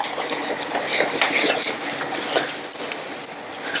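Metal tongs clicking and scraping on a hot griddle plate as an oiled paper towel is wiped across it, spreading a thin film of flaxseed oil to season the griddle. The clicks come irregularly, several times a second.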